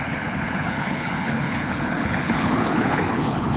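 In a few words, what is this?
wind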